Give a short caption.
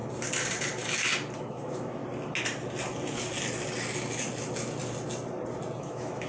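A candy wrapper being handled and opened.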